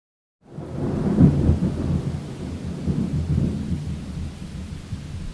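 A low rumble that starts abruptly about half a second in, is loudest soon after, then slowly eases off while continuing.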